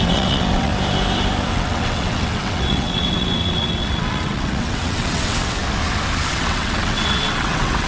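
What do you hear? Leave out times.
Traffic on a wet city road: a steady rumble of engines and tyre hiss, with short vehicle horn toots several times through it.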